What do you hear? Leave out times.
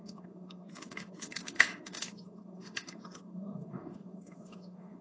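Metal fork clinking and scraping against a stainless steel saucepan while instant noodles are mixed with their spicy sauce. It starts as scattered light clicks.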